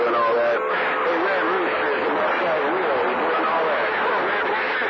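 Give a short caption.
CB radio receiving channel 28 skip: several distant stations talk over one another through static and fading, and the voices are garbled and unintelligible.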